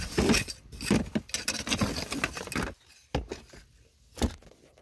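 Rustling and scraping of dry fur, hide and debris being shifted in a plastic tub for about three seconds, followed by two sharp knocks about three and four seconds in.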